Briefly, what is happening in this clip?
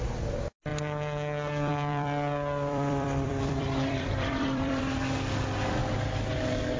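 Aerobatic biplane's piston engine and propeller running loud and steady.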